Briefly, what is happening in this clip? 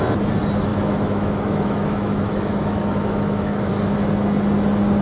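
Steady industrial hum of forge-shop machinery.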